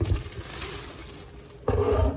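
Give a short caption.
Clear plastic packaging crinkling and rustling as it is pulled off a new electric griddle and skillet, with a few knocks and clunks from handling the appliance.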